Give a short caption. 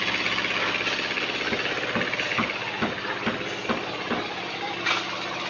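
Engine of a concrete mixer running steadily at a constant speed while the mixer is being loaded for pouring a roof slab.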